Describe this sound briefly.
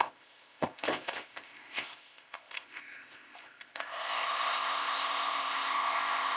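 A few light clicks and knocks.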